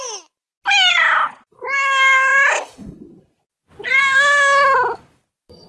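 Domestic cat meowing: four drawn-out meows with short gaps between, the second sliding down in pitch and the last one the longest.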